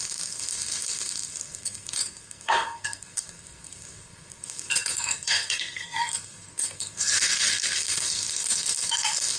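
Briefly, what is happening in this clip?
Gram-flour omelette batter sizzling on a hot oiled pan.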